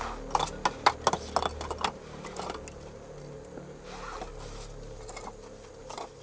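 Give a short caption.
Footsteps crunching and scraping on loose volcanic rock.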